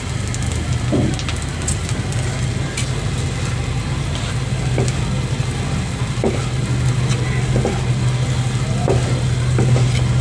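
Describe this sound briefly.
Bread shallow-frying in hot oil in a nonstick pan, sizzling softly and steadily. A wooden spatula taps and scrapes against the pan now and then as the pieces are pushed and turned.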